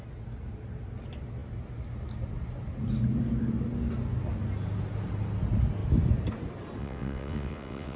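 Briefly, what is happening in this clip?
A car driving past.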